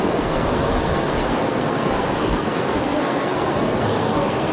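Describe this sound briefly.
Small stream's water rushing, a steady even rush.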